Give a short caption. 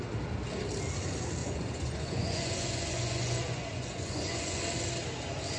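Construction machinery running on a building site: a steady engine rumble, with higher whining tones that come and go.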